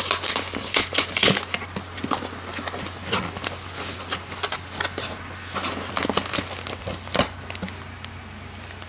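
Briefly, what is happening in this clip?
Yo-yo packaging being opened by hand.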